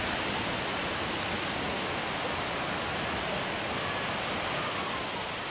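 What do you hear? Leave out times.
Waterfall of Piney Creek Falls: a steady, loud rush of falling water. Its level and tone change abruptly a few times.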